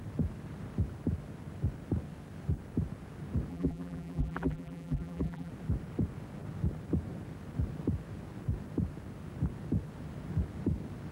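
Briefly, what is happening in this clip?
A heartbeat beating steadily and evenly over a low hum.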